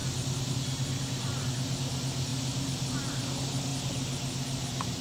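Steady low background hum with a few faint chirps and a single click about five seconds in.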